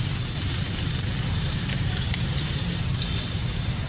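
Steady low rumble of motor-vehicle noise, with a few faint high tones over it.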